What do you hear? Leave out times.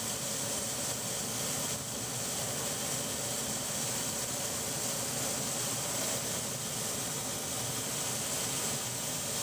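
Trane XB90 gas furnace running steadily, its inducer draft motor whirring and the gas burners firing with a constant rush.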